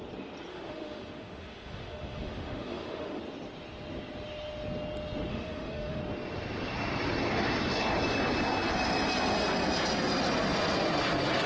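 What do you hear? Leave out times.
Airbus A350's twin Rolls-Royce Trent XWB turbofans running at low thrust as it rolls onto the runway.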